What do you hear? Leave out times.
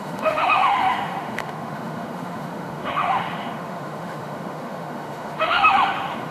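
A lone coyote howling.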